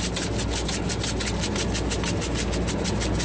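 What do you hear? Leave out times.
Gas generator running steadily.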